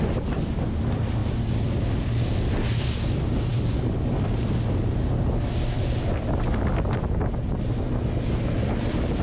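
Inflatable boat's outboard motor running at speed over choppy water: a steady engine hum under heavy wind buffeting on the microphone, with the hull slapping on the chop.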